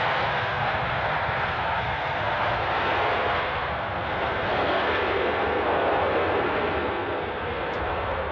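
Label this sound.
airplane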